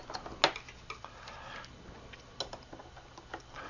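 LEGO bricks clicking as they are pressed together and handled: a few faint, scattered plastic clicks, the sharpest about two-thirds of a second in.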